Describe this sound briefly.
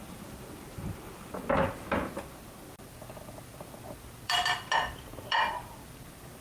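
Irregular knocks and clatter of food preparation: a knife slicing through a red onion.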